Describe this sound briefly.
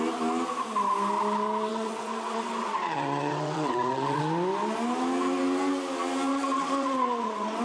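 Small coupe-bodied race car doing smoky donuts: the engine is held at high revs while the rear tyres spin and squeal.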